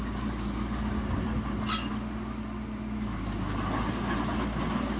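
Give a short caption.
Diesel engines of heavy earthmoving machinery (bulldozer and dump trucks) running steadily.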